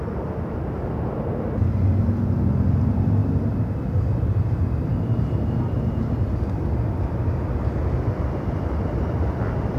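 Low, steady rumble of distant vehicles, growing louder about one and a half seconds in and holding.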